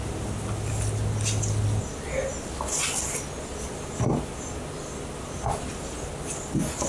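Plastic dough scraper cutting enriched bread dough on a silicone baking mat: a faint scrape, then three soft taps about a second apart, the first the loudest. A low hum stops about one and a half seconds in.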